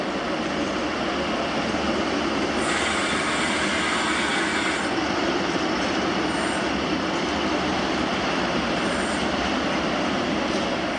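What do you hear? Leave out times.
A Class 90 electric locomotive hauling a container freight train passes close by at speed.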